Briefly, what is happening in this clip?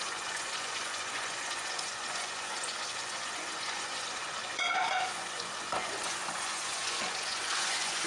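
Courgette slices and tomato sauce sizzling steadily in a pot over a strong flame.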